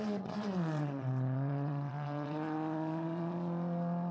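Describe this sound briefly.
Rally car engine running hard on a dirt stage, its pitch dropping and climbing again several times as the car lifts and shifts.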